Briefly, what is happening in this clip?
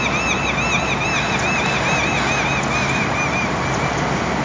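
Steady low rumble of the Issaquah-class car ferry M/V Sealth's engines and churning propeller wash as it comes in to dock.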